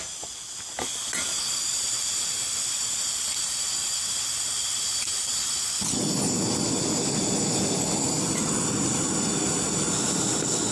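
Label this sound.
propane stove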